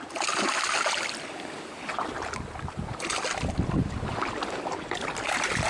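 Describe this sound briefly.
Sea water lapping and sloshing against the rocks, with wind on the microphone and several short louder rushes of noise along the way.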